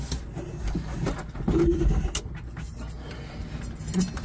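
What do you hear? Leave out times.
Folding e-bikes being handled and shifted in a storage bay.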